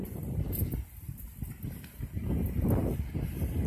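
Low, irregular rumble of wind buffeting a phone's microphone while walking outdoors.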